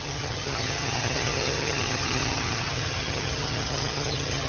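A car engine idling close by, a steady low hum that weakens about two and a half seconds in.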